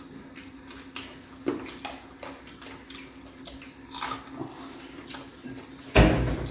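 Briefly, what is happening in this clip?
Close-up eating sounds as fufu with egusi soup is eaten by hand: irregular chewing and mouth noises.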